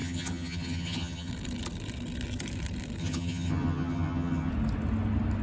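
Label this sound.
draining liquid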